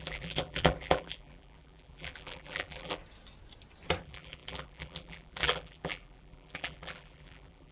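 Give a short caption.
Knife cutting a fillet off a whitefish along the backbone, the blade clicking and scraping on a plastic cutting board in a quick run of sharp strokes.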